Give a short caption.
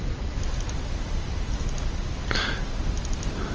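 Computer mouse clicks in quick pairs, a few times, as folders are double-clicked open in a file dialog, over a low steady background hum.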